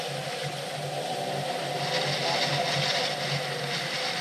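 Ford Focus RS's 2.3-litre turbocharged four-cylinder running at low revs as the car rolls slowly, a steady low drone heard from the roof. A higher hiss grows over it about halfway through.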